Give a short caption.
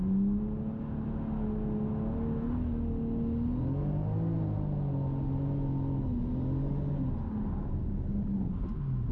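Toyota JZX100 Mark II's straight-six engine heard from inside the cabin, revving up and dropping back over and over as the throttle is worked through a run of drifts.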